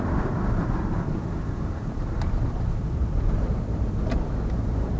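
Steady low rumble of a vehicle being driven, engine and tyre noise on the road, with a few faint short clicks.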